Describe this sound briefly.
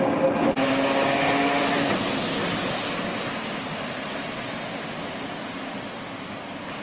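Vintage tram running, heard from inside the car.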